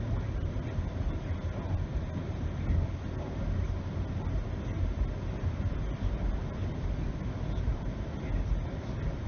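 Car driving on a snow-covered road, heard from inside the cabin: a steady low rumble of engine and tyre noise.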